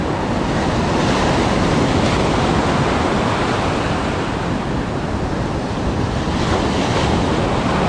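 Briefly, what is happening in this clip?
Heavy surf from a rough sea breaking on the shore.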